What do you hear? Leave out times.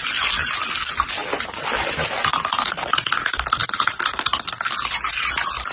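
Loud crunching of raw celery and carrot being bitten and chewed close to the microphone: a dense crackle of many small cracks without a break.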